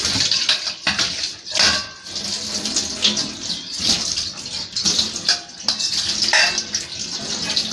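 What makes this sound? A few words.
kitchen tap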